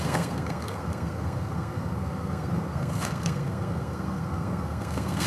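A sealed cardboard box is handled and turned over in the hands, making a few brief rubbing scrapes, the loudest just before the end. A steady low hum sits underneath.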